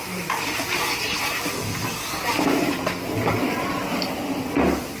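Light clicks and knocks of metal as hands work on a stopped Dongfeng diesel engine, with one sharper knock near the end.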